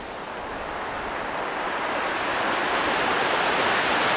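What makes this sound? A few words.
ocean waves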